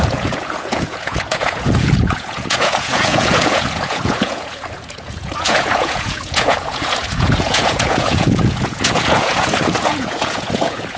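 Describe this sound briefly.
Shallow water splashing and sloshing as bamboo polo basket traps are plunged into it and people wade through, with irregular splashes throughout.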